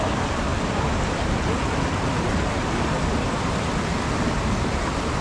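Fast current of the Ganga river rushing steadily past the ghat, an even hiss of moving water.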